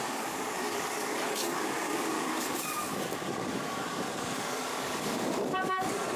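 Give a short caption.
ZiU-9 (ZiU-682B) trolleybus running close by, with a steady wash of tyre and road noise and the whine of its electric traction motor.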